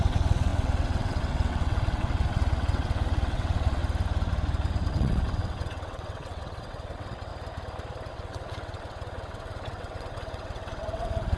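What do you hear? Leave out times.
Tractor engine running steadily under load while driving a trenching implement that cuts a trench through dry, stony dirt.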